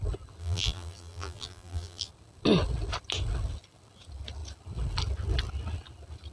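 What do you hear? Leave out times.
Close-miked chewing of hard baked-clay pieces: a run of small sharp crunches and clicks.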